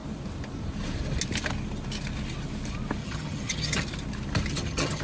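Steady low rumble of gusty wind, overlaid from about half a second in by a scatter of short, sharp clicks and taps.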